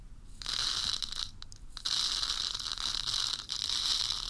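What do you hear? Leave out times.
Close-miked ASMR scratching and rubbing.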